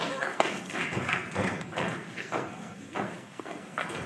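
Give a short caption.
Irregular thuds and footfalls of costumed fighters rushing across a stage and clashing with padded LARP weapons and shields, with shouting voices.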